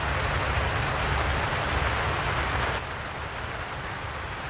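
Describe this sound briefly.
Steady rain on the plastic sheeting of a high tunnel.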